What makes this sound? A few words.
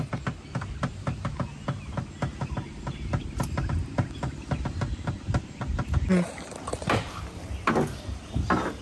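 fish handling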